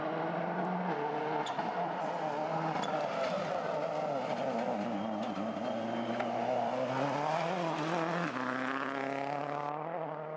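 World Rally Car's turbocharged four-cylinder engine revving hard as the car takes a hairpin and accelerates away. The pitch climbs, dips and climbs again, with a sharp drop near the end at a gear change.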